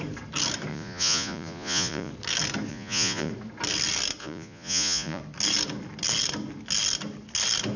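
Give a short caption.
Hand ratchet clicking in repeated strokes as it turns the forcing screw of a bushing press tool, pressing a rubber bushing out of a leaf spring eye.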